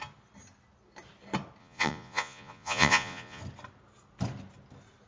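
Aluminum ladder-rack crossbar knocking and clanking against the square aluminum uprights as it is worked down into place by hand. About a dozen sharp knocks and rattles come at irregular intervals, the loudest around two and a half seconds in.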